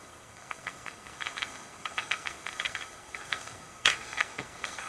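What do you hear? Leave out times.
Cat playing under an upturned plastic step stool: faint, irregular clicks and scratches of its paw and claws against the plastic and the floor sheet.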